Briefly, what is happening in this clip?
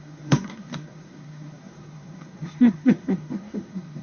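Dishes and a plastic container lid being handled and set down on a kitchen counter: a scatter of sharp clicks and clatters.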